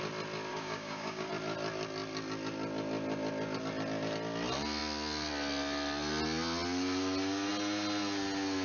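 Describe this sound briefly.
Small vehicle's engine running under changing throttle while driving. The engine pitch rises and falls several times.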